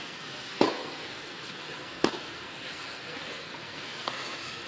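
Tennis ball knocks: two sharp ones about a second and a half apart and a fainter one near the end, over a steady hiss of background noise.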